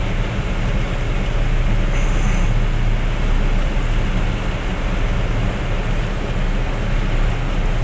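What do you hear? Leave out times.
Small car's interior cruising noise at motorway speed: a steady low rumble of engine and tyres on the road, with a hiss of wind over the body.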